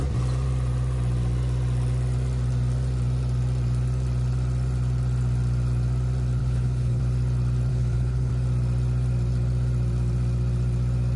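Honda CBR650R's inline-four engine cold-started through a freshly fitted Akrapovic titanium full exhaust system: the starter turns briefly, the engine catches within about half a second and settles into a loud, steady idle.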